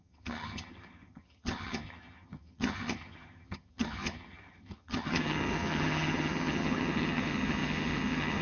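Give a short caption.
Einhell TC-IG 2000 four-stroke inverter generator being pull-started on choke.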